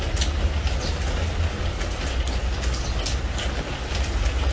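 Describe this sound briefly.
Spring rain falling on a pressure-treated wood deck: a steady hiss of rain with many sharp drip clicks, over a steady low rumble.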